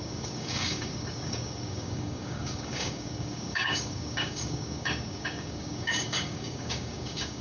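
Scattered light metal clicks and clinks from a home gym machine's weight stack and fittings as it is handled, the sharpest about three and a half seconds in and again about six seconds in.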